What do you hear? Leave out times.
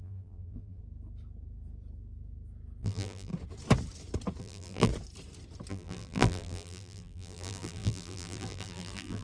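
Rustling and crinkling of blankets and reflective bubble-foil window shades being handled and pulled down inside a car.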